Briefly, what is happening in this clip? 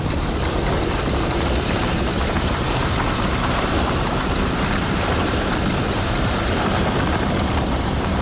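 Jeep Comanche Ultra4 race truck driving hard over a dirt course, its engine drone buried in heavy wind buffeting and road rumble on the hood-mounted camera.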